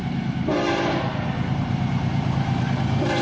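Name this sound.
freight train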